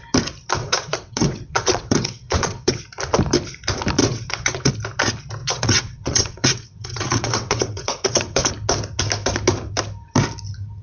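Sticky, watered-down homemade slime being kneaded and pressed against a tabletop by hand: a quick run of wet clicks and squelches, about three to four a second, thinning out near the end.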